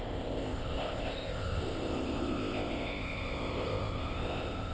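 Wind rumbling on the microphone, with the faint whine of a distant RC plane's small brushless outrunner motor and propeller drifting slowly in pitch.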